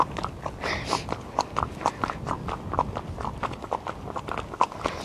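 Ponies' hooves clip-clopping on a tarmac lane at a walk, a steady run of sharp hoofbeats several times a second.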